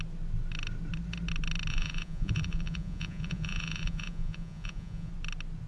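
A 2014 Subaru Forester's 2.5-litre flat-four running at low revs while crawling over a rough dirt trail, with irregular buzzing rattles coming and going over the bumps, the longest lasting about half a second each, near two and four seconds in.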